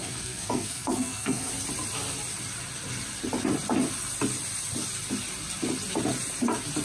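Chopped onions sizzling in hot oil in a pan, stirred with a spatula that scrapes and taps against the pan about a dozen times at uneven intervals.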